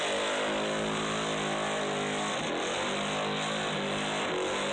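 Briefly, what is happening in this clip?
Car engine revving hard during a tyre-smoking burnout, its pitch rising and falling as the throttle is worked, over a dense rushing noise.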